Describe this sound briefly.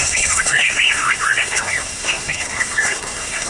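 A flock of sandgrouse calling at the water.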